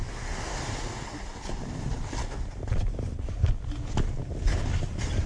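Skis hissing and scraping over granular spring corn snow, with wind rumbling on the camera microphone. From about halfway in, a series of short, sharp scrapes comes through as the skis carve and chatter.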